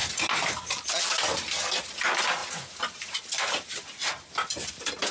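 Loose scraps of firewood knocking and clattering irregularly as a woodpile is disturbed.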